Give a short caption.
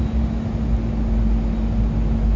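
Steady background noise of a subway platform with no train passing: a low rumble with a constant hum.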